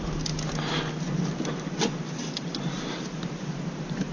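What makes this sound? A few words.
head gasket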